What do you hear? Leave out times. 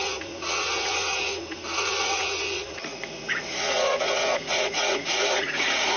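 A wood lathe starts up and runs with a steady motor hum while a gouge cuts the spinning English walnut blank.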